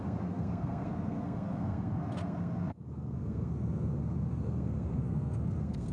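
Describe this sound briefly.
Steady in-flight cabin noise of an Airbus A330 at cruise, an even rumble and rush.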